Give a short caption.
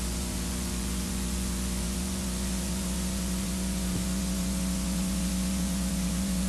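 Steady electrical mains hum with its stack of overtones over a faint hiss.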